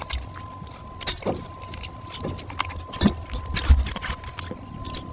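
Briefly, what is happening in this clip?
Close-miked eating sounds from a person eating fish biryani and fried fish by hand: irregular wet chewing and mouth smacks with sharp clicks, mixed with fingers squishing rice and tearing fish.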